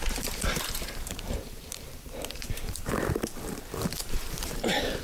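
Close rustling and crunching of dry leaf litter and twigs as a person moves prone on a forest floor, with gear and a rifle brushing the ground, and a few sharp clicks about three and four seconds in.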